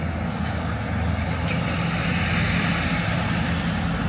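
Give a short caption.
Road traffic.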